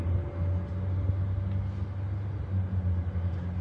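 A steady low mechanical hum with no distinct events.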